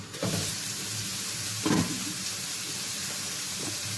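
Vegetables (carrots first) sautéing in hot oil in a frying pan with no water added, the sizzle growing louder as the lid comes off just under half a second in. A single knock about two seconds in is the loudest moment.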